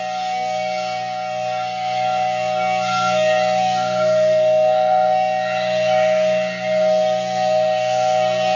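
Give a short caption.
Federal Signal Thunderbolt 1000T outdoor warning siren sounding its steady alert: a loud, sustained two-tone chord that neither rises nor falls in pitch, swelling and fading slowly as the rotating horn sweeps past.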